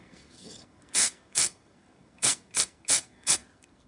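Spray primer hissing in about seven short bursts, the first two a little under half a second apart and the rest coming faster near the end, as a base coat of dark brown primer goes onto a miniature.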